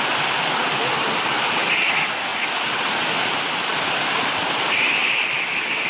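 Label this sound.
flowing water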